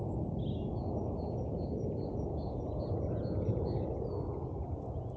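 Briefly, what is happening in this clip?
Distant rumble of a large four-engined military transport aircraft on approach, slowly growing louder. Small birds chirp and sing throughout.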